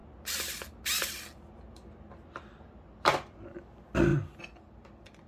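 Handling noises from a plastic GFCI plug head and a screwdriver: two short scraping rustles about half a second in, then a sharp click and a knock as the screwdriver is put back in its plastic case.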